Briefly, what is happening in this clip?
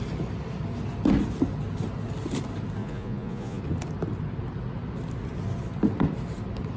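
Hands handling a cardboard shoe box and a pair of sneakers.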